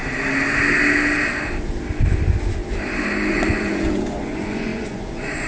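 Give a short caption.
A person breathing close to the microphone, three slow breaths in a row.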